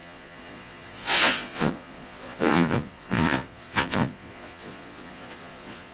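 Performers' bodies scuffling and knocking on a stage floor: a run of about six short rustling knocks, the loudest a dull thump a little before three and a half seconds in.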